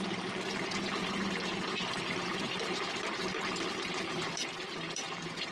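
Coconut-milk broth bubbling at a simmer in a wide metal pan, over a low steady hum. A spoon stirring the stew clinks against the pan about six times in the second half.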